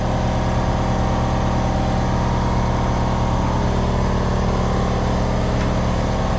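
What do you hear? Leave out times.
An engine running steadily at idle, with a few faint clicks over it.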